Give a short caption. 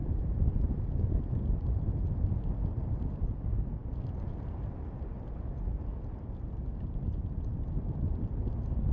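Wind buffeting the microphone of a GoPro camera carried aloft under a high-altitude balloon: a low, muffled rush that swells and eases in long waves.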